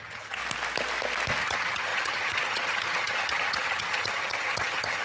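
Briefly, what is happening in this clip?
Audience applauding.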